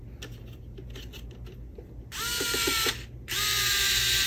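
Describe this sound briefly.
Small cordless electric screwdriver running: a short burst.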